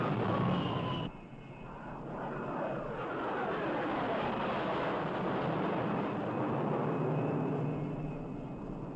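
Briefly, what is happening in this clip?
Carrier jet aircraft engines on approach and flying past.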